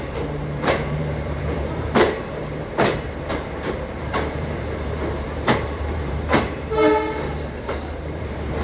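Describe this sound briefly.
Passenger train coaches running at speed.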